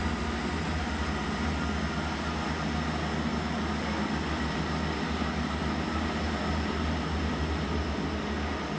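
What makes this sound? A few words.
diesel train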